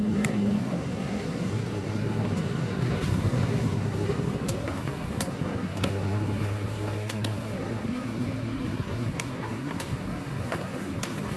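Steady rumble of road traffic with vehicle engines passing, mixed with repeated sharp clinks of metal tongs and a wire noodle strainer against a big pot of boiling water.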